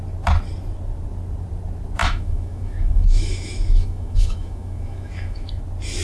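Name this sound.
mouse click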